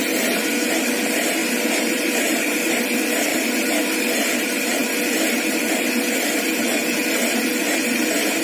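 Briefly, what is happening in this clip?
Automatic cotton wick-making machine running with its small electric motors and a band sealer's conveyor, a steady continuous mechanical whir that holds one level throughout.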